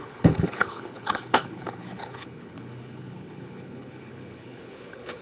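Hands handling a cardboard card box and a rigid plastic card holder: a few knocks and taps in the first couple of seconds, the loudest a dull thump about half a second in. A low steady hum follows.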